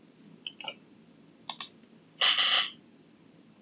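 Computer mouse clicking, two quick pairs of clicks, followed about two and a half seconds in by a louder half-second rustling noise close to the microphone.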